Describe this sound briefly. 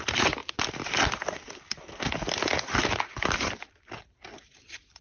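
Kraft paper mailer bag being torn open by hand.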